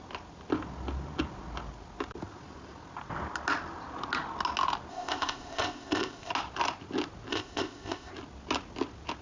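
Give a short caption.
Close-up crunching and chewing of a block of chalk.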